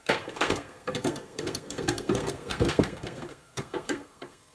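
Motorcycle lift jack being lowered under a bike: an irregular run of short mechanical clicks and knocks as the jack lets down and the bike settles onto its stands.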